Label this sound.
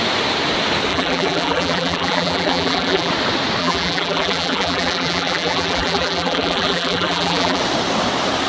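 waterfall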